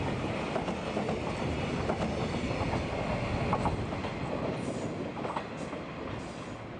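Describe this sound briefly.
A JR Freight EF210 electric locomotive and its long train of container wagons running past, wheels clicking steadily over the rail joints. The sound eases as the train draws away.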